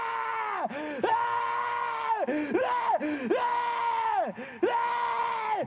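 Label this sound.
man screaming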